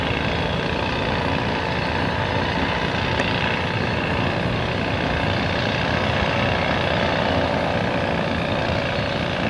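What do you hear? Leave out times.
Steady engine drone with faint humming tones, unchanging throughout.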